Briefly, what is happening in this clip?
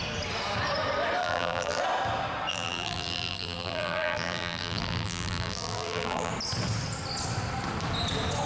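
A basketball being dribbled and passed on a hardwood gym floor, with short high squeaks of sneakers and indistinct shouts of players echoing through a large hall.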